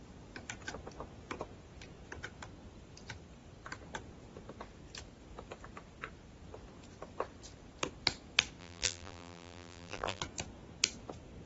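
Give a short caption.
Eurasian three-toed woodpecker pecking at tree bark while foraging.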